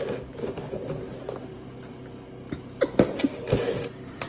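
Close-up chewing and mouth sounds of a person eating a vinegar-dressed salad, with a few short clicks and knocks about three seconds in, over a steady low hum.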